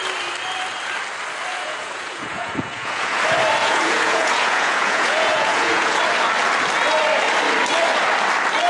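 Crowd applause, swelling about three seconds in and then holding steady, with scattered voices calling out through it.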